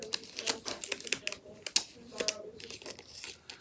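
Baseball trading cards being flipped through by hand: a run of light, irregular clicks and rustles as cards slide off one another.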